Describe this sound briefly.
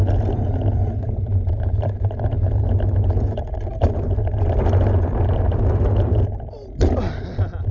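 Mountain bike ride on a dirt trail: a steady rumble of wind on the microphone and tyres on the ground.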